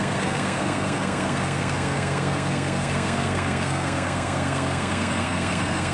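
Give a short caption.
Single-engine light aircraft's engine and propeller running steadily, heard from inside the cabin on approach to land.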